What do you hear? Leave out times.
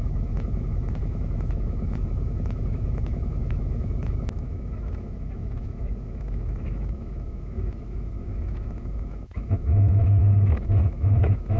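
Side-by-side UTV engine heard from inside the open cab.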